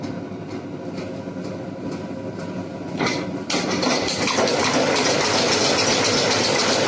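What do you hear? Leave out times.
Power hammer pounding a hot Damascus steel billet.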